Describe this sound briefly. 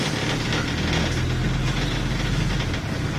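Inside a moving bus: the engine's steady low drone and road rumble.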